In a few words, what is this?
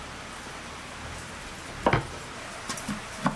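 knife chopping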